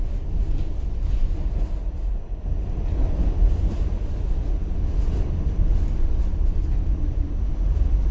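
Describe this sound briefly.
Pullman-Standard R46 subway car heard from inside, its wheels and running gear rumbling steadily with faint scattered clicks as the train slows along a station platform.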